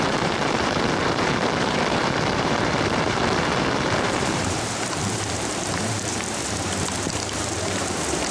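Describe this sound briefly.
Heavy rain pouring onto a tarmac road, a steady hiss.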